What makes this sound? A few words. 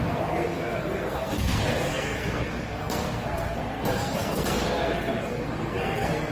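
thud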